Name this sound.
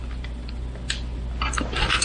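handling noise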